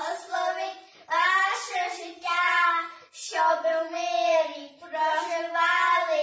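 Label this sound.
child singing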